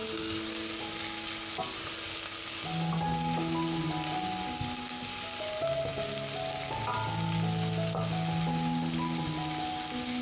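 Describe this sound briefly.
Sliced onions sizzling in hot oil in a stainless steel pot, stirred with a wooden spoon that clicks and scrapes against the pot.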